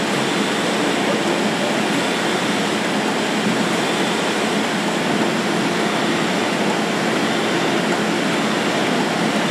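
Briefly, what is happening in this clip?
Banknote printing press running.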